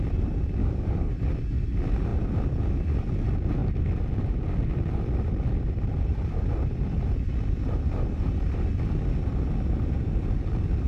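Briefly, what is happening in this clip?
Racing snowmobile running hard on lake ice, a loud steady din at speed.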